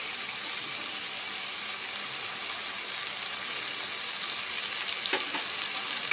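Spiced beef liver and jackfruit seeds sizzling in a pot with a steady hiss: the water has cooked off and the oil has separated, so the masala is frying in its own oil. A spoon clicks against the pot twice near the end.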